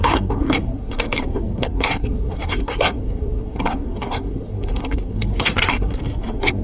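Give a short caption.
Dry multani mitti (fuller's earth clay) being chewed close to the microphone: irregular crisp crunches and crackles, a few of them sharper and louder, over a steady low hum.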